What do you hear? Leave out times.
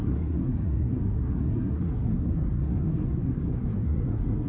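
Cabin noise of a Boeing 787-9 airliner on the ground: a steady, loud low rumble from the engines and cabin air.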